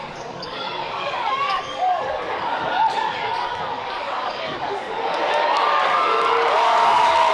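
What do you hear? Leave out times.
Basketball being dribbled on a hardwood gym floor, with sneaker squeaks and players' and spectators' voices.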